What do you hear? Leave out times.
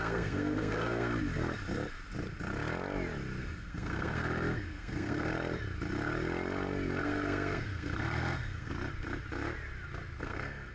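Can-Am Outlander XMR ATV engine revved hard again and again through mud, its pitch climbing and falling with each blip of the throttle.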